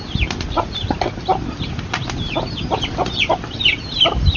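Chickens clucking, with a quick run of short, high peeps that fall in pitch.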